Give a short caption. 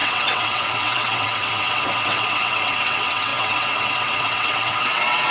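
Electric stand mixer running steadily as its whisk beats egg whites and sugar into meringue, with a few light clicks along the way.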